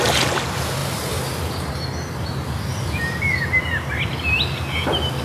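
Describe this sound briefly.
Small birds chirping, short rising-and-falling calls in two bouts, over a steady low hum.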